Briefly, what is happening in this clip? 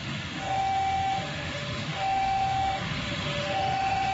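Railway level-crossing warning alarm sounding a repeating two-tone signal, a high note and a lower note alternating, over the low rumble of an approaching diesel locomotive.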